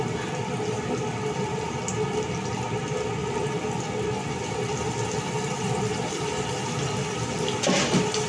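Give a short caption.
Cooking at a gas stove: a steady kitchen hum with scattered light clicks.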